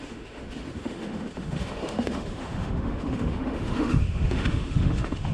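Pivot Mach 5.5 full-suspension mountain bike rolling along a leaf-covered dirt singletrack: a steady rumble of tyres on dirt with the bike's scattered clicks and knocks, and wind on the microphone. A sharp knock comes just after the start, and the rumble grows louder in the second half.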